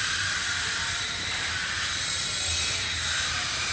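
Steady, even hiss of ambient noise with a faint low hum underneath and no distinct event.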